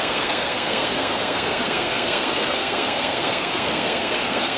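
Steady rush of fast-flowing water from a sewer plant's outfall spillway, pouring down a chute and churning into a creek pool.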